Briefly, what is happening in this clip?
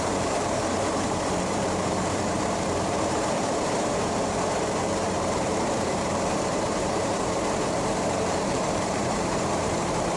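Single-engine light aircraft's piston engine and propeller running steadily, heard from inside the cockpit as a loud, even drone with airflow noise.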